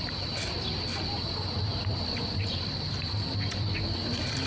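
Insects droning steadily at one high pitch, with faint short crackling clicks as a cooked river prawn is bitten and chewed.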